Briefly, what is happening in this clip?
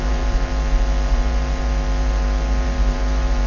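Steady electrical hum, a low buzz with a thin high whine over it, holding constant with no other sound of note.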